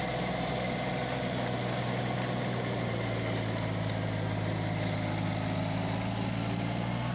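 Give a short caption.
Kioti CK35 compact tractor's diesel engine running steadily at working revs, powering a tractor-mounted chain trencher cutting through soil. Late on.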